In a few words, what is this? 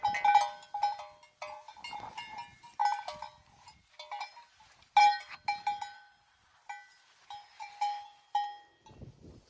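sheep bell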